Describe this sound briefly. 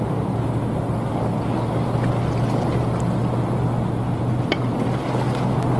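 Steady low drone of a passing cement carrier's diesel engine, with the rush of its bow wave and wind hiss.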